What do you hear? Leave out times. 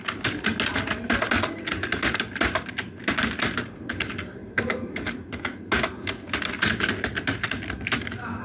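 Computer keyboard typing in runs of rapid keystrokes, with short pauses between the runs.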